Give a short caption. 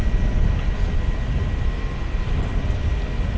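Steady low rumble of city street noise with traffic, and a faint steady high-pitched whine over it.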